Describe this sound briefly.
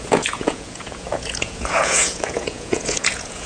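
Close-up eating of crispy fried pork dinakdakan: irregular crunching bites and chewing.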